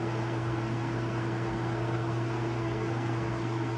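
Steady mechanical hum: a constant low drone and a higher steady tone over an even hiss, with no change in pitch or level.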